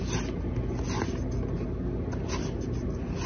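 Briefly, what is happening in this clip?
2013 Panini Hometown Heroes baseball cards being flipped one at a time from one hand to the other.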